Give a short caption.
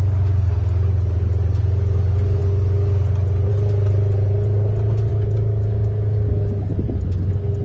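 Side-by-side UTV's engine running steadily while driving along a dirt trail.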